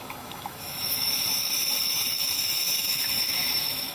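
Scuba regulator hissing steadily as the diver draws one long breath in through it; the hiss starts about a second in and cuts off sharply just before the end.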